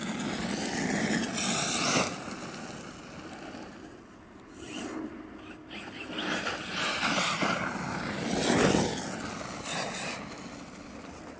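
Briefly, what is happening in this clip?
Arrma Kraton 6S RC truck driving hard on a dirt and gravel track: its brushless electric motor whines up and down in pitch with the throttle while the tyres scrape and spray gravel.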